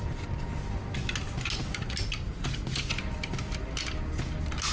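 Hard plastic toy parts clicking as the segmented tail of an alligator zord toy is handled and snapped onto its body: a series of sharp, irregular clicks, the loudest near the end, over a low steady background.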